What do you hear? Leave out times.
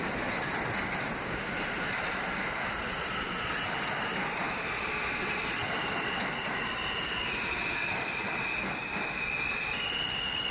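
R160 subway train running into the station beside the platform: a steady rumble and clatter of wheels over the rail joints.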